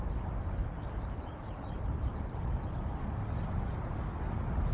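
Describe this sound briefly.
Wind buffeting an outdoor microphone: an uneven low rumble with a lighter hiss above it, swelling and easing.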